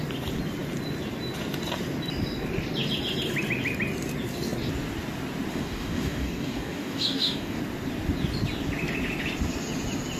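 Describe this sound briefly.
Small songbirds chirping, short trills of quickly repeated high notes scattered through, over a faint, steady low background rumble.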